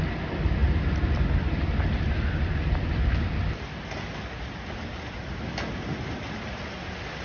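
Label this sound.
train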